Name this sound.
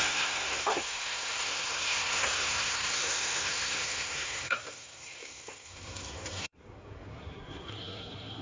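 sizzling oil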